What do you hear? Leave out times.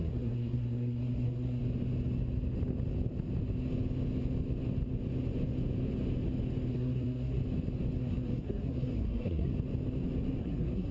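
Yamaha motorcycle engine running steadily under way, with constant wind and road noise.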